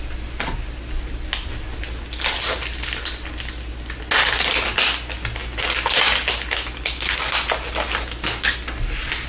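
Foil wrapper of a 2015/16 Upper Deck hockey card pack crinkling and tearing as it is opened by hand, in irregular crackly bursts, loudest about three and a half to four and a half seconds in.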